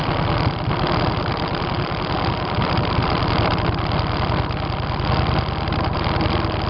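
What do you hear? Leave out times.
Motorcycle engine running steadily under way, mixed with a constant rush of wind noise.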